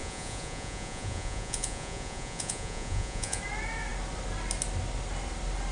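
Four faint, sharp computer mouse clicks, each a quick press-and-release pair, spaced about a second apart over quiet room tone.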